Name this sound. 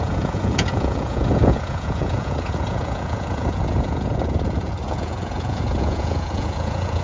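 tractor engine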